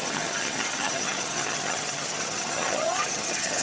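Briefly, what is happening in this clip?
1924 Pacific Electric electric freight locomotive rolling slowly past.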